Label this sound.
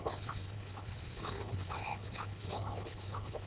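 pencil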